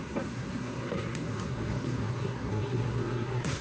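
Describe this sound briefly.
Footsteps and knocks as someone climbs into a travel trailer and walks through it.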